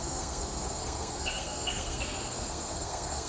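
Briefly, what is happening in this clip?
Outdoor woodland ambience: insects trilling as a steady high drone.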